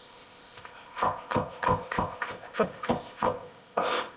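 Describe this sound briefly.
Kitchen knife chopping radishes on a wooden cutting board.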